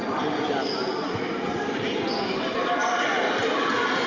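Overlapping voices chattering in a gymnasium that echoes, with a few scattered basketball bounces on the hardwood floor.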